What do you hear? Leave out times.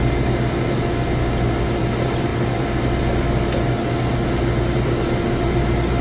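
Steady low machine hum with a few faint steady tones, from refrigerated display coolers, under faint clicks and taps as plastic roller bearings are pressed into a roller grill's stainless steel side panel.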